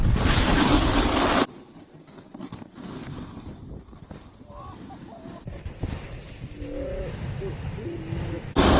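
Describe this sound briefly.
Snowboard sliding over packed snow and a terrain-park tube feature, under loud wind rush on the microphone.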